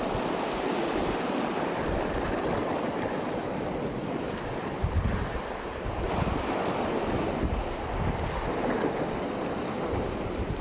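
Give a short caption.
Sea surf washing and breaking over shore rocks in a steady rush, with wind buffeting the microphone in gusts.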